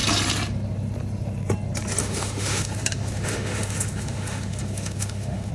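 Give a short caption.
Propane burner under a large crawfish-boil stockpot running with a steady low hum.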